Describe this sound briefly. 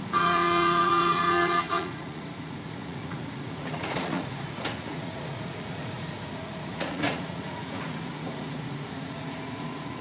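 Komatsu PC200LC hydraulic excavator's diesel engine running steadily as it works a brick wall down, with a few sharp knocks of brick and bucket.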